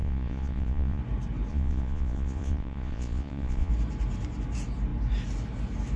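Fine-tooth plastic comb scratching over a dry, flaky scalp in short, irregular strokes, lifting dandruff, over a steady low rumble.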